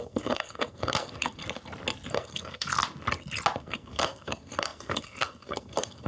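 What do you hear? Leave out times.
Close-miked chewing of sailfin sandfish roe. The firm eggs crunch and pop in a rapid, crackling stream of small clicks.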